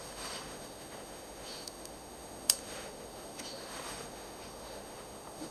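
Rustling of gear as a dog's harness saddlebags are loaded, with one sharp click about two and a half seconds in. Small birds chirp briefly now and then.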